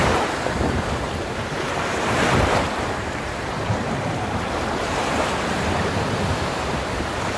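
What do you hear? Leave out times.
Sea waves breaking and washing up a sandy beach.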